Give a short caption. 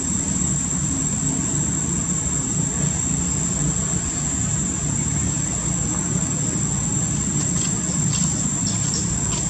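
Insects droning in one steady, unbroken high-pitched tone, with faint short chirps now and then.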